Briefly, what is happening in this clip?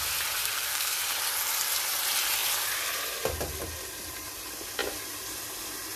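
Chicken, chayote, onion and red bell pepper sizzling in a pan as they are stirred with a spatula, with a few short clusters of knocks and clatters from the stirring.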